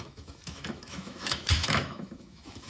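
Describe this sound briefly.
Scattered sharp clicks, taps and rustles as hands work the wiring and small metal junction box of an LED can light.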